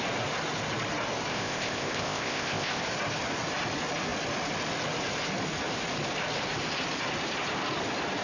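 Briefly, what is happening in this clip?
Alluvial cassiterite (tin ore) sand separating plant running: the steady combined noise of its machinery, including spiral classifiers, geared drive units and slurry pumps, at work.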